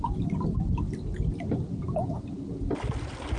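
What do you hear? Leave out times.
Lake water gurgling and splashing along the hull and floats of a small sailing trimaran under way, with low wind rumble on the microphone.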